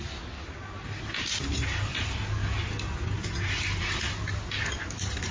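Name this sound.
handling noise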